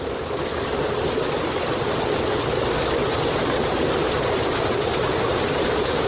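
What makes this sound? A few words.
water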